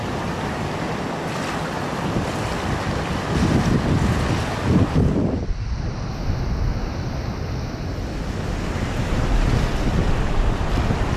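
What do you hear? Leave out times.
Steady rush of ocean surf with wind buffeting the microphone.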